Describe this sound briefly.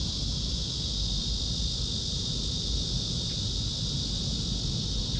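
Steady chorus of insects, an unbroken high-pitched buzz, over a low rumble.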